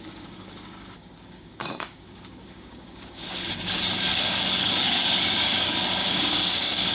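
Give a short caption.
Power wire brush (a motor-driven wire wheel) running and scouring freshly forged steel hooks to clean off the forge scale.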